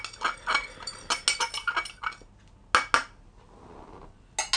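A utensil clinking rapidly against a small glass as ketchup and hot sauce are stirred together, then a few separate taps near the end.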